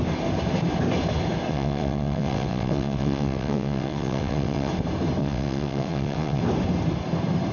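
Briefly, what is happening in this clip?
Steady running noise of a train heard from inside the carriage: a continuous low rumble of wheels rolling on the rails, with scattered clicks over the rail joints.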